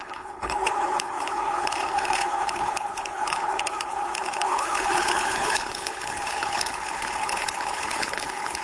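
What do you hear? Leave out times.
Traxxas Slash Ultimate electric RC truck running, heard from a camera on board: a steady motor and gear whine with rattles and frequent clicks and knocks from the chassis.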